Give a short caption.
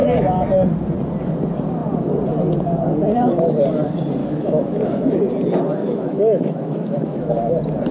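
Indistinct chatter of players and onlookers at a softball field.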